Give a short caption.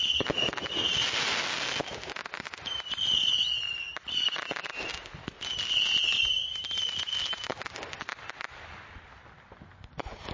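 A consumer fireworks cake firing a string of aerial shots that burst overhead with bangs and pops.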